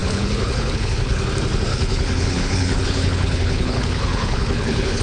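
2018 Yamaha MT-07's 689 cc parallel-twin engine running steadily at low revs.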